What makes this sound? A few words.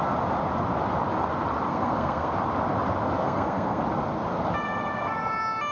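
police siren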